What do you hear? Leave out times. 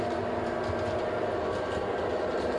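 G-scale model freight train with an MTH diesel locomotive running on floor track: a steady motor hum with light clicking of the wheels over the rail joints.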